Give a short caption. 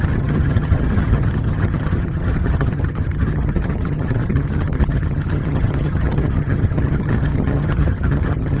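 Steady rush of wind and road noise with an engine droning underneath, from a vehicle moving at speed.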